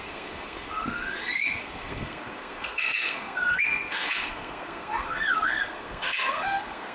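Alexandrine parakeets calling: a smooth rising whistle about one and a half seconds in, then a run of short harsh squawks and a wavering whistle over the next few seconds.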